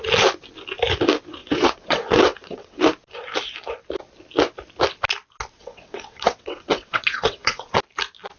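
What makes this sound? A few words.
eating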